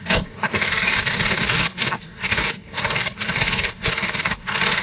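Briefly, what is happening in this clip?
A knife cuts a green pepper over a bowl in a few sharp clicks.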